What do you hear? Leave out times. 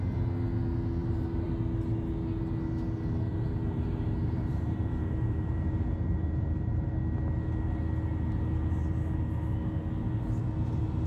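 Airliner cabin noise during the climb after takeoff: a loud, steady rumble of the jet engines and rushing air.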